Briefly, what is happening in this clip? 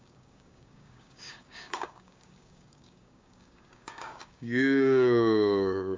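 Noodles being stirred and mixed with chopsticks in a stainless steel bowl, with scattered short clinks.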